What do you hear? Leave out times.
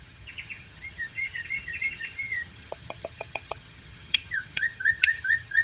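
Black-winged myna (jalak putih) singing loudly.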